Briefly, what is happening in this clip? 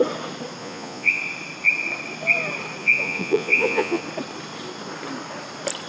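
A bird calling a run of five short, even whistled notes on one pitch, evenly spaced, over quiet forest background, followed a little later by a single sharp click.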